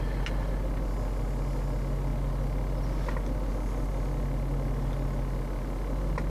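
BMW E53 X5 4.6is V8 idling steadily, heard from inside the cabin, with a few faint clicks.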